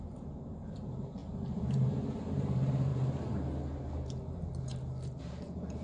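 A man eating fried noodles with a fork and spoon: chewing, with a few light clicks of cutlery on the plate a little past the middle. Under it runs a low rumble that swells a couple of seconds in and then eases.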